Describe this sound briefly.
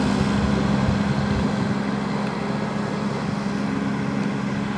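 Diesel engine of a Hyundai 140W-9 road-rail excavator running steadily.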